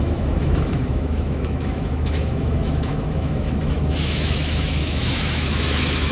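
Subway train standing at the platform with a steady low hum. About three and a half seconds in, a loud hiss starts suddenly and keeps going.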